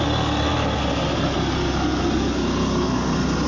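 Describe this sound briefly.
Small engine of a homemade radio-controlled go-kart running steadily as the kart drives along.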